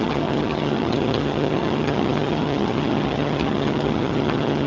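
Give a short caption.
Vibrafloor silo reclaimer running under a bin of crystal potash: a steady noisy rumble with a low hum.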